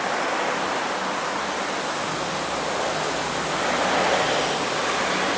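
Steady rushing wind noise outdoors, swelling slightly about four seconds in, with a faint low hum underneath.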